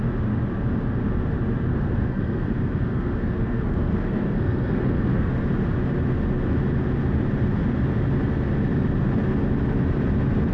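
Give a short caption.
Audi A5 2.0 TDI inline-four turbodiesel pulling at full throttle, heard from inside the cabin.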